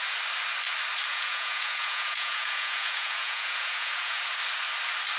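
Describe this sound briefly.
Small screwdriver and fingers handling the metal bottom panel of a Dell XPS 14z laptop: a few sharp, light metallic clicks and taps, scattered irregularly over a steady hiss.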